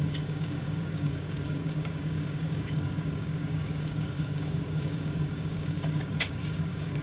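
Apple fritters in a frying pan of oil sizzling lightly over a steady low hum, with one sharp click late on.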